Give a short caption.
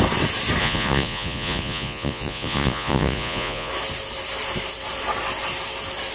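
Pet grooming hose dryer running steadily, blowing air through a wet cat's fur with a strong hiss and a faint steady hum beneath.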